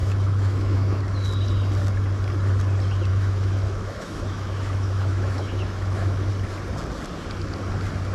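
Spinning reel cranked steadily on a lure retrieve: a low, even gear hum that breaks off briefly about halfway through, over a light hiss of breeze and moving water.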